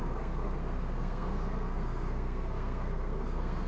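Boat's outboard engine running steadily while the boat moves across the lake, a constant low hum with water and wind noise over it.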